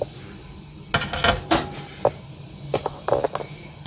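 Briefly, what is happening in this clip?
Scattered light clicks and knocks of plastic DC circuit breakers being handled against a metal combiner box.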